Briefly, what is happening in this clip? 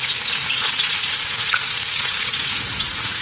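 Chopped onion sizzling steadily in hot desi ghee in a steel karahi, stirred with a wooden spoon.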